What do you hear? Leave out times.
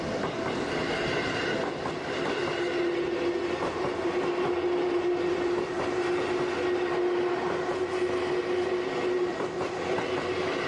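Seibu Railway electric commuter train passing over a level crossing.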